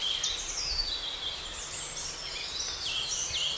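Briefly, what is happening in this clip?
Dense chorus of songbirds singing, many overlapping chirps and trills.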